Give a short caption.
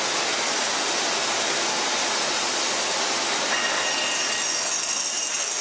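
Yow Cherng CNC band saw cutting curved chair legs out of a stack of wooden boards: the blade running through the wood gives a loud, steady sawing noise.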